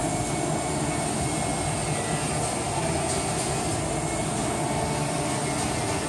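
Amada Vipros 255 turret punch press running: a steady mechanical drone with a faint high whine over it.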